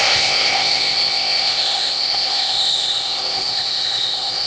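Electric angle grinder fitted with a hoof-trimming disc, running at speed while cutting cattle hoof. It makes a steady high whine that wavers gently up and down in pitch.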